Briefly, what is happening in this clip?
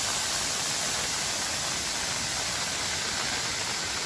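Flood water rushing through a dam's raised spillway gates.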